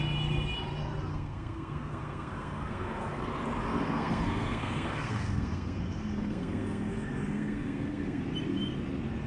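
Street traffic with small motorcycle engines passing, one loudest as it goes by close at the start and fading over the next couple of seconds; another engine passes later.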